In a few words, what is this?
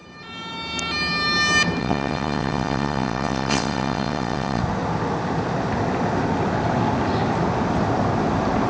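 emergency vehicle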